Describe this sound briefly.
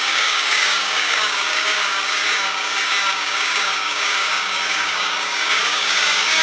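Steady mechanical whir of a small motor slowly turning a wooden broom-handle dowel, with a faint low hum under it.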